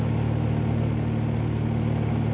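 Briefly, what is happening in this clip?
Steady drone of an aircraft's engines heard inside the cabin in flight: a deep, even hum made of several held tones that does not change.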